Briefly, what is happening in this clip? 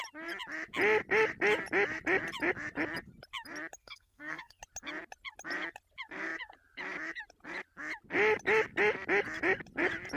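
Eurasian coots and mallards calling: a rapid run of short, nasal, honking calls and quacks.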